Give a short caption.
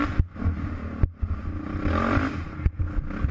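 Off-road dirt bike engine revving up and down with the throttle as it is ridden hard along a rough trail.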